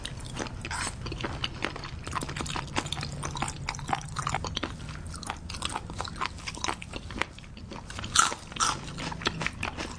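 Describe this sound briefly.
Close-miked chewing of crunchy raw seafood: many quick, sharp crunches in rapid succession throughout.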